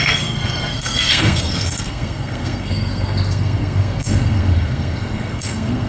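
A metal nail nipper clicking a few times as it trims an ingrown toenail edge, over a low steady hum.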